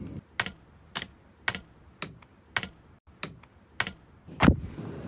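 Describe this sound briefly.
Food being prepared with utensils and dishes.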